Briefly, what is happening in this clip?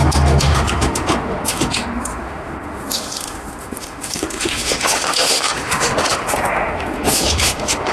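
Close-miked eating sounds: a person chewing and gnawing on a spicy chicken wing, with many quick wet mouth clicks and smacks as the meat is worked off the bone.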